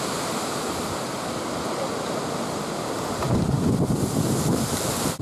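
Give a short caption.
Wind on the microphone: a steady rushing noise.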